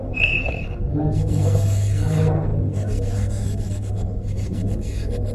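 A caged sikatan londo gives one short whistled note about half a second in, then rustling and a run of scratchy clicks follow, over a low steady hum.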